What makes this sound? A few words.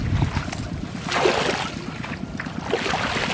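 water splashing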